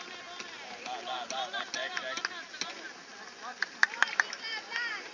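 Spectators calling out to runners passing on the track, with a quick run of sharp claps about three and a half seconds in.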